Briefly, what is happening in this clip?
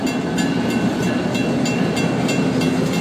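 Diesel locomotive horn sounding at the crossing.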